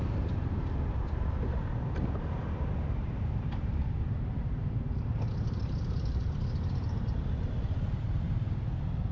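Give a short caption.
Steady low rumble of a vehicle driving along a town street: engine, tyre and wind noise.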